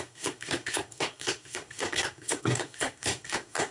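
Oracle cards being shuffled by hand to draw a clarifying card: an irregular run of short, soft card clicks, several a second.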